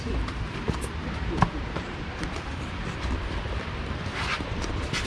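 Footsteps and rustling of someone walking along a path while carrying the recording phone, over a low rumble of handling noise. Irregular light knocks, one sharper about one and a half seconds in, and faint voices in the background.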